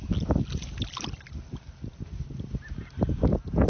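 Irregular clanks and knocks of a heavy rusted chain being handled against a wooden dock, growing denser near the end.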